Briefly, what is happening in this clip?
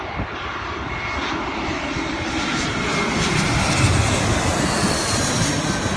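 Twin-engine jet airliner on final approach passing low overhead.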